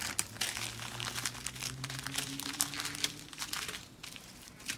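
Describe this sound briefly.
Small zip-lock plastic bags of crystal diamond-painting drills being handled and laid out.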